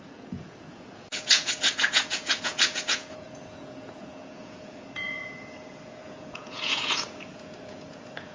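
A pepper mill grinding in quick, even crackles for about two seconds. About two seconds later a light clink rings briefly, then a short scrape as rice is spooned from a glass bowl.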